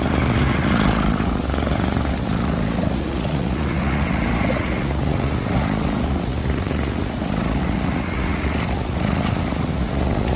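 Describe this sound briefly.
Five-month-old kittens purring up close: a faint, steady low rumble.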